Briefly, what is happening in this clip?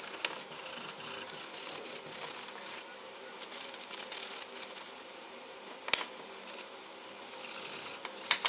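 Small steel lock parts of an old shotgun being handled: scattered light clicks and knocks of metal pieces set down and fitted together, with a few stretches of rubbing and scrubbing as the parts are wiped clean.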